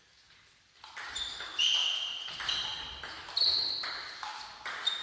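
A table tennis ball being hit by the bats and bouncing on the table and floor: a series of sharp pings with a short high ring, roughly one a second, after a quiet first second.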